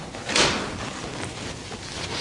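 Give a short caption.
Rustling and handling noises.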